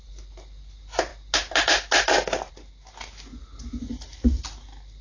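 Plastic deli cup lid being prised off by hand: a quick run of crackling plastic clicks, then a few soft taps and a dull thump as the cup is handled.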